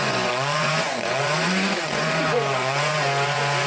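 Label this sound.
chainsaw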